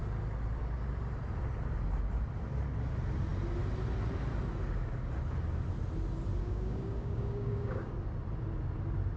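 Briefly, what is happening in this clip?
Semi truck's diesel engine idling, a steady low rumble.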